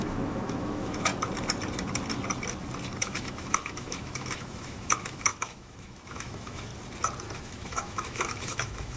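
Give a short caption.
A 3/8-inch hand ratchet with a spark plug socket clicking in quick runs, with pauses, as spark plugs are loosened and backed out of the engine.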